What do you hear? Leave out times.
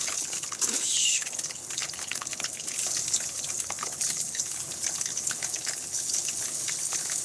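Hot oil sizzling and crackling steadily as floured pieces of meat deep-fry in a pan.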